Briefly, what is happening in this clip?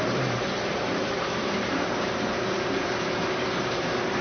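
Aquarium filtration running: a steady rush of moving, bubbling water with a faint steady hum from the pump.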